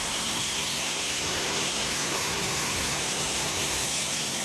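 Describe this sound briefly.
High-pressure water spray hissing steadily against the finned tubes of a fin fan cooler during cleaning, over a faint steady machine hum.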